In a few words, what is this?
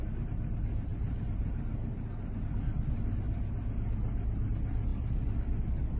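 boat engine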